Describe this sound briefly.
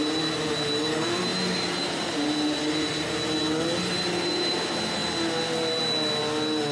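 Eureka bagless upright vacuum cleaner running over carpet: a steady motor whine with a high tone held throughout, its lower hum wavering up and down as it is pushed across the pile.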